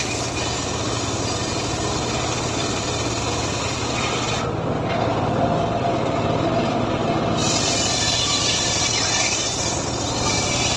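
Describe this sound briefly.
Homemade engine-driven circular saw bench ripping a lamtoro (leucaena) log. The engine runs steadily throughout.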